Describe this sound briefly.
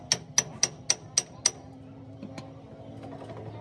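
Hammer tapping on the steel pinion housing of a truck rear differential.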